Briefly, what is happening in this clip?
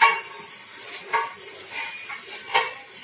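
A hand rubs oil over a stainless steel plate, giving scattered, irregular light clicks and taps as fingers and bangles touch the metal.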